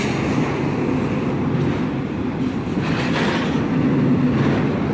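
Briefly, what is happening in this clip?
Double-stack intermodal freight train rolling past on a curve.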